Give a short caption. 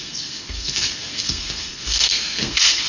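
Airsoft shotgun shots at a 9H tempered-glass screen protector.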